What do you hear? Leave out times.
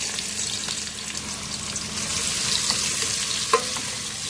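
Sliced onions going into hot cooking oil in a pan.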